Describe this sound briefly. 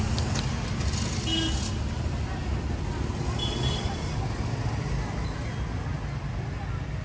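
Steady roadside traffic rumble.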